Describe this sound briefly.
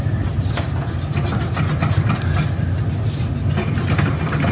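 White block eraser rubbing on paper in short scratchy strokes, erasing pencil lines from an inked drawing, over a steady low hum.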